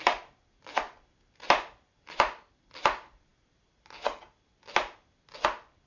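Chef's knife slicing a leek into thin rounds on a plastic cutting board: about nine steady cuts, roughly one every two-thirds of a second, each ending in a knock of the blade on the board, with a short pause about halfway through.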